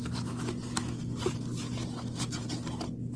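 1983 Topps baseball cards being flipped through by hand in their cardboard vending box: a run of quick papery ticks and scrapes as the cards are thumbed. A steady low hum runs underneath.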